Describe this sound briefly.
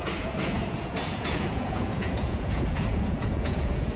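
New York City subway 4 train running, its wheels clacking over rail joints in an irregular series of clicks over a steady rumble.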